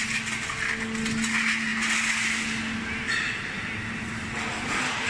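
Q91-1250 heavy-duty hydraulic scrap shear working, its hydraulic power unit giving a loud, steady hum under a continuous hiss of machine noise.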